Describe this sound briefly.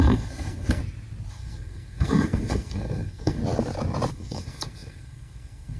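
Handling noises from a pair of new shoes being picked up and moved: irregular scrapes, rustles and light knocks in two short clusters.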